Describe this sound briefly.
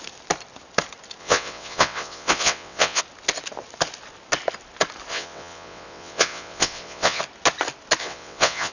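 Hatchet chopping into a fallen dead birch log.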